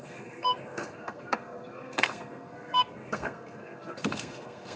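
Self-checkout barcode scanner beeping twice, about two seconds apart, as items are scanned, among a few sharp knocks of goods being handled and set down. A steady hum runs underneath.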